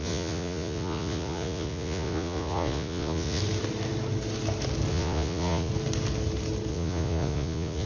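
Marinated beef skewers sizzling over hot charcoal on a barbecue grill, a steady hiss with scattered crackles and pops, over a faint steady hum.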